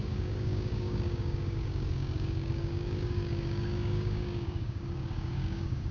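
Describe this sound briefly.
ATV engine running steadily as the quad is ridden, a loud continuous low drone.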